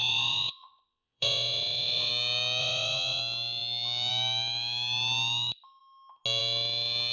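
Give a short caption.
Fire alarm voice-evacuation speaker sounding a slow-whoop evacuation tone.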